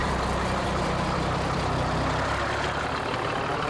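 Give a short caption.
Heavy diesel engines of classic Scania trucks running as the trucks drive past one after another.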